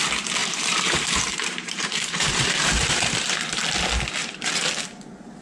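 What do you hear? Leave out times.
Plastic zip-top freezer bag crinkling and rustling while raw chicken is shaken out of it into a slow cooker.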